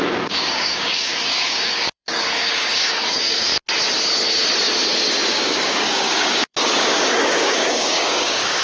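Jet engine of a BAe Hawk trainer, its Adour turbofan on approach and landing with gear down: a steady loud rush with a high whine coming in about half a second in. The sound drops out completely three times for an instant.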